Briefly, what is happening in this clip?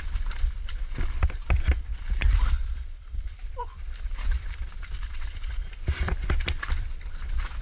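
Mountain bike rolling fast down a rough dirt trail: tyres on dirt and dry leaves with the bike rattling over a steady low rumble, and several sharp knocks as it hits bumps.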